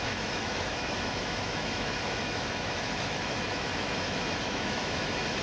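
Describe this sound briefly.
Freight train's cars rolling steadily past on the rails: a continuous rumble of steel wheels on track, with a few steady tones running through it.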